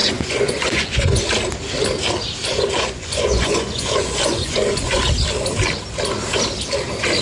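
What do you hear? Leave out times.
Buffalo being milked by hand.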